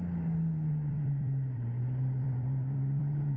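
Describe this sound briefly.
Turbocharged diesel hot stock pulling tractor running flat out under load as it drags the sled.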